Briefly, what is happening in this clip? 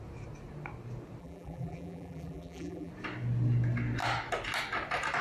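Light clicking and knocking of a wooden board being shifted and set in place on a wooden workbench against a metal bench stop.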